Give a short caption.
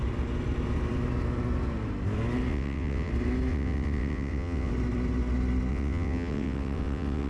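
Snowmobile engine running under way, heard from the rider's seat, its pitch dipping and rising a few times.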